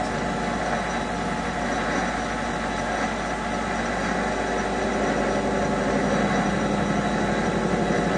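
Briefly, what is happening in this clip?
MX-210V mini lathe running steadily at about 500 rpm, its motor and drive humming evenly while the cutting tool is fed slowly into a rubber workpiece.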